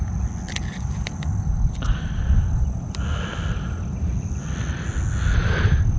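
Metal fishing pliers clicking and scraping as a hook is worked out of a small largemouth bass, with a few sharp clicks about half a second in and another a couple of seconds later, amid soft rustles of handling.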